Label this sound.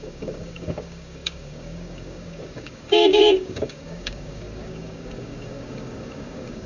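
car horn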